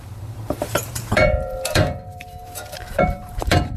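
A sledgehammer strikes the cast-iron rear brake rotor four times, each blow leaving a short metallic ring, to break the rotor loose from the hub.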